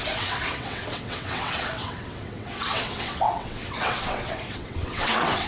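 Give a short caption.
Cloth swishing and rustling in a series of quick bursts as a garment is shaken out and handled.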